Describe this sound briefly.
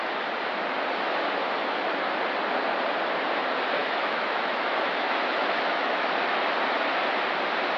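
Ocean surf on a rocky coast, a steady continuous rush with no single waves breaking out from it.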